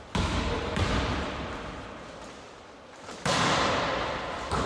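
Volleyball struck by hand: two sharp smacks about half a second apart, then a louder smack about three seconds in, each ringing out through a large sports hall. A few short high squeaks near the end.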